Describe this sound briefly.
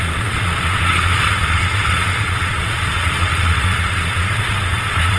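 Steady wind noise rushing over a camera's microphone during a descent under a parachute canopy, swelling and easing slightly now and then.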